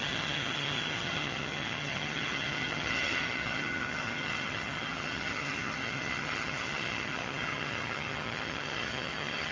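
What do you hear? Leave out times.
Jet aircraft noise on an airport apron.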